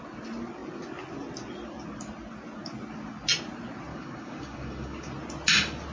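A spoon clinking against a plate while eating, with a few light ticks, a sharp clink about halfway through and a louder one near the end.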